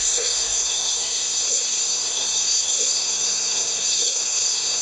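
Insects chirring steadily, with a short low call repeating evenly about every second and a quarter.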